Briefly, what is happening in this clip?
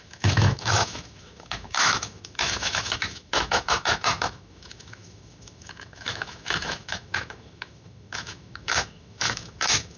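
Candy wrappers being torn open and crinkled by hand.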